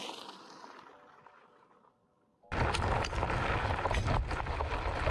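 A whoosh that fades out to near silence over the first two seconds. Then, about two and a half seconds in, the rough noise of a Varla Eagle One electric scooter riding a rocky dirt trail cuts in: wind rumble on the microphone with many sharp clicks and knocks from its knobby off-road tyres on loose rock.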